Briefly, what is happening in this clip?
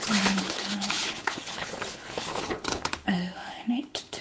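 Sheets of paper rustling and flipping as documents are leafed through and handled, with soft, indistinct murmuring now and then.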